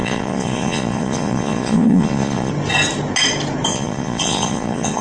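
Metal fork and spoon clinking and scraping against a pan and dishes while eating, with several sharp clinks in the second half.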